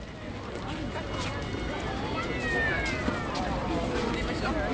This is the first time I have ever heard a busker on The Blue Bridge. A violinist. Also, bird sounds and many tourists. A hand held recording on a Zoom H2n with no wind shield.
London, UK, 14 June 2017